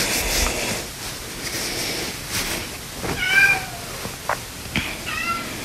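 A house cat meowing twice, faintly, from outside the room as it asks to be let in. Each meow is short and bends up and then down in pitch.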